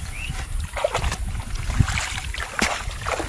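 Shallow pond water splashing and sloshing in short irregular strokes as a person wades through it, with a few stronger splashes in the second half.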